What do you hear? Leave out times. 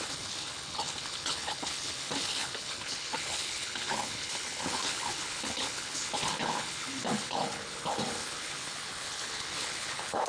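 Food frying in oil in a metal wok (karahi), a steady sizzle, with a metal spatula scraping and clinking against the pan as it is stirred.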